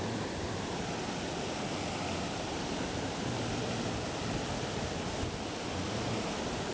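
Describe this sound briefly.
Small waterfalls spilling over rock ledges into a creek pool: a steady, loud rush of falling water.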